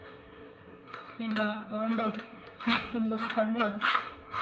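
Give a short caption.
Stainless-steel chakli press being handled.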